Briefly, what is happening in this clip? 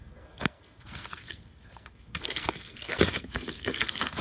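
A padded paper bubble mailer crinkling and rustling as it is handled and cut open with scissors, with sharp snips and crackles, in three spells of noise, the last the loudest.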